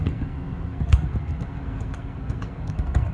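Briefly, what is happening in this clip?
Computer keyboard typing: an irregular run of light key clicks, fairly faint.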